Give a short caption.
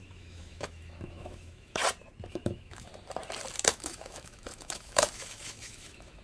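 Hands sorting trading cards: crinkling plastic and rustling, broken by many sharp taps and clicks as cards and hard plastic holders are set down on the table.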